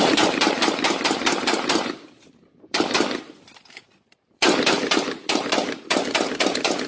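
AR-15-style rifle firing in quick strings of shots. A run of about two seconds comes first, a short string about two and a half seconds in, then another fast run from about four and a half seconds in.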